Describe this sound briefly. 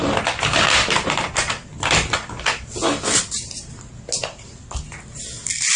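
Small irregular clicks and taps of diamond-painting work: a drill pen picking up resin drills and pressing them onto the sticky canvas, with bursts of crinkly rustling from plastic sheet or film being handled.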